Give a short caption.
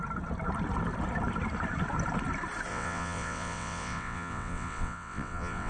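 Scuba breathing heard underwater.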